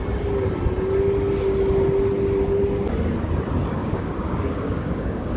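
Street traffic noise from passing cars, a steady rumble, with a steady hum for about the first three seconds.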